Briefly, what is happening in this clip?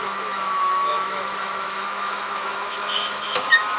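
SUV stuck in mud, driven with a steady, slightly wavering high whine from its spinning wheels and drivetrain.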